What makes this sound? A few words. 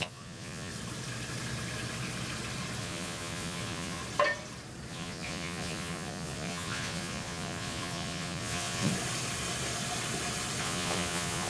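kitchen tap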